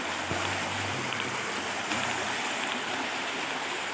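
Small river rushing steadily over a rocky riffle.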